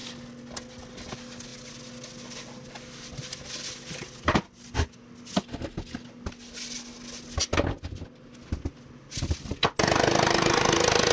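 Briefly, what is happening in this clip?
Metalworking on a steel motorcycle fuel tank: three loud bursts of a power tool.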